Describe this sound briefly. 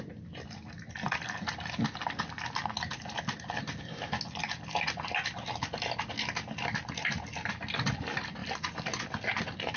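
A dog eating soft home-cooked food from a plastic tub: a steady run of quick, wet chewing and lapping clicks.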